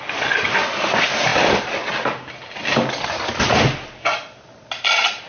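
Ceramic dishes, among them pieces of a serving plate that arrived broken, clinking and scraping against each other as they are handled in a box, with a louder knock about three and a half seconds in.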